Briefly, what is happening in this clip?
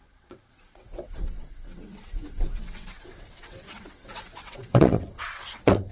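Irregular knocks, clatter and scraping of hands-on work in a small boat cabin, with four louder sharp thumps spread through.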